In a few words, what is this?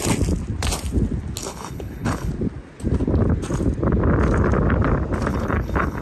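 rock hammer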